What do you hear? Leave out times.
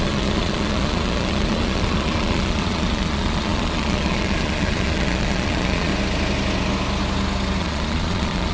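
Mazda AZ-Wagon kei car's 660 cc three-cylinder engine idling steadily with the air conditioning running, a constant low hum.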